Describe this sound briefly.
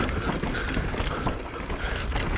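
Wind buffeting a GoPro's microphone during a fast mountain-bike descent, with tyres and bike rattling over a dusty, bumpy dirt trail.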